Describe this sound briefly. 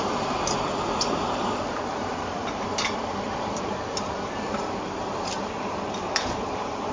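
Scallop sizzling and bubbling in its shell on a grill over a flame: a steady hiss with scattered sharp crackles and clicks.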